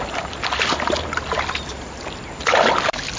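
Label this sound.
water splashing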